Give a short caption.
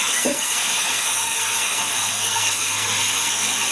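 Vertical band sawmill running and ripping a log lengthwise: a steady, bright hiss and whine of the band blade in the wood, with a few short knocks.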